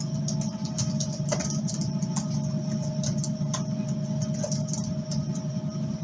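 Typing on a computer keyboard: irregular, quick keystroke clicks, over a steady low hum in the room.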